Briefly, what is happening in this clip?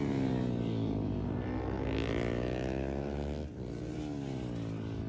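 Sport bike engines at high revs going past on a race track, their pitch rising and falling over and over as the bikes accelerate, shift and slow through the corner.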